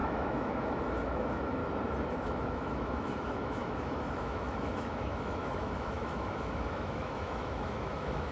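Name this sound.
rumble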